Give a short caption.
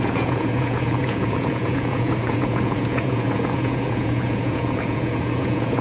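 A pot of pork kimchi jjigae bubbling at a steady boil, over a constant low hum, with a couple of faint clicks.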